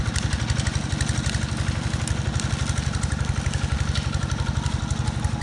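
An engine running steadily at idle, a low even beat of rapid pulses that does not change.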